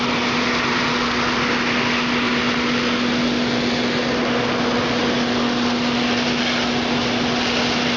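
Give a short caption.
Engine-driven fire pump running steadily with a constant hum, over the hiss of hoses spraying water.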